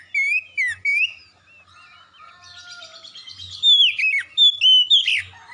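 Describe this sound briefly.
Oriental magpie-robin singing in six loud bursts of rapid, fluttering whistled notes, with short pauses between them. A faint low hum runs underneath.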